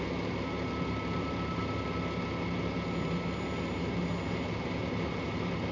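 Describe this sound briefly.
Vehicle engine running with a steady, unchanging drone, heard from inside the cab.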